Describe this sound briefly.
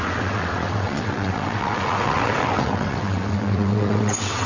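Road traffic: a string of vehicles passing, their engines rising and falling in pitch as they accelerate and change gear.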